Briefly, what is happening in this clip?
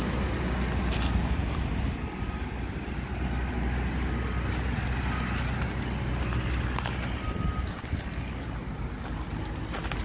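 Steady low engine rumble of motor vehicles or machinery.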